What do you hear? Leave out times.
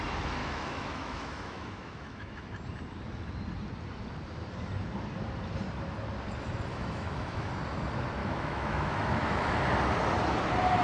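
Low-floor electric tram passing on street track: the rumble of its wheels on the rails rises and fades, with a high steady whine from its running gear.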